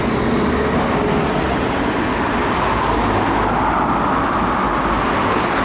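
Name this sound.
bus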